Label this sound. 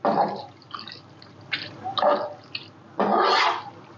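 spatula stirring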